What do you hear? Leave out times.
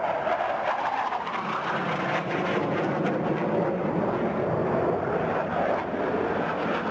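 Jet engines of a BAE Hawk Mk120 and Saab Gripen fighters manoeuvring overhead: a continuous rushing jet noise that swells and fades.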